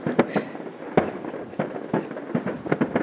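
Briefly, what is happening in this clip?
Aerial firework shells bursting in quick succession, a dense run of bangs and crackles.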